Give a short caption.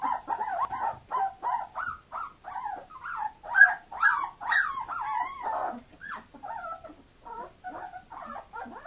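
A litter of three-week-old Entlebucher Mountain Dog puppies crying, with many short, high-pitched overlapping calls.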